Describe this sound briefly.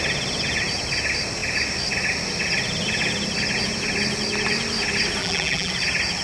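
Outdoor insect chorus.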